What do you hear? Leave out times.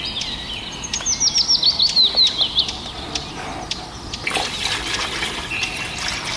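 Small birds chirping.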